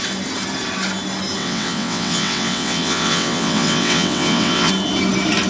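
Wood twin-chopstick shaping machine running: a steady electric-motor hum under the continuous clatter of wooden blanks passing through its cutters. Sharp clicks of chopsticks dropping into the steel output tray come more often in the second half.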